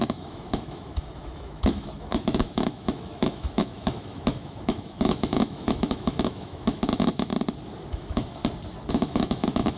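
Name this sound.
fireworks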